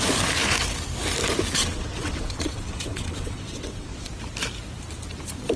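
Dry leaf litter rustling and crinkling as a wild Amanita mushroom is picked from the forest floor, loudest about half a second in, then light scraping and a few small clicks as a knife cleans soil off the mushroom's base.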